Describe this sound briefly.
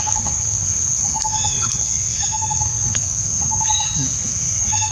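Forest ambience.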